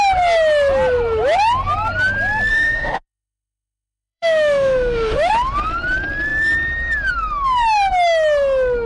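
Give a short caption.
Police car siren wailing.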